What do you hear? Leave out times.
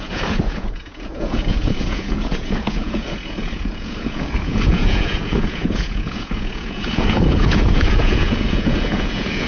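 Vitus Mythique 29 mountain bike ridden along a dirt singletrack: tyres rolling over the trail, with frame and chain rattling and many small knocks.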